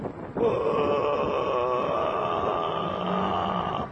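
A man's voice giving one long, drawn-out wailing moan, held for about three seconds with a brief waver in the middle, in imitation of a gaping carved stone mask.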